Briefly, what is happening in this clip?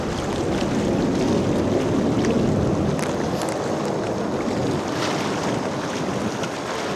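Jet roar of Blue Angels F/A-18 Hornets flying in formation, a steady rushing noise mixed with wind buffeting the camcorder microphone.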